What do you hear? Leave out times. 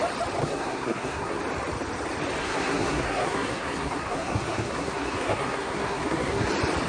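Small sea waves breaking and washing in at the shoreline: a steady surf wash that gently rises and falls, with faint voices of bathers behind it.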